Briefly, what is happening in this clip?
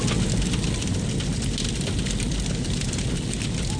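Fires burning, with steady crackling and scattered pops over a low rumble.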